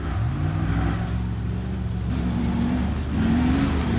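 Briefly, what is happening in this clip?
Comp safari off-road racing car's engine revving under hard acceleration.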